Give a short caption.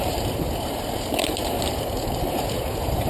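Mountain bike rolling slowly along a dirt singletrack: a steady low noise of the tyres on dirt and loose rock, with a few sharp clicks and rattles from the bike over bumps.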